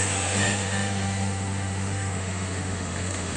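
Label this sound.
truck engine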